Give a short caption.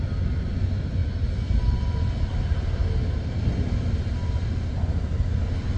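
Heavy steel sliding gate rolling along its ground track, driven by a BFT Deimos AC gear motor.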